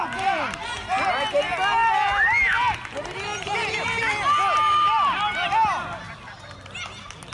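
Many overlapping, indistinct voices of spectators and players calling out and chattering at a youth baseball game, with one long held call about four seconds in.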